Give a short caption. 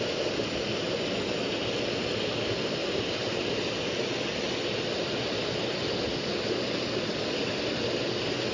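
Steady rushing of a small creek spilling over a low waterfall and riffle of logs, an even unbroken water noise.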